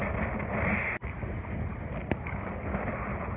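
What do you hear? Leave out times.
Wind buffeting the microphone in a steady rushing noise.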